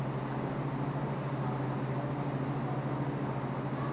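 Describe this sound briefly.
A Madrid Metro train pulling out of the station over a steady low hum.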